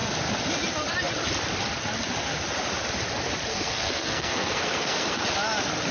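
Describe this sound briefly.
Shallow seawater sloshing and lapping around people wading, under a steady outdoor wash of noise and faint voices.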